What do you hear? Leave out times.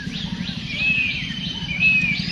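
Birds singing outdoors.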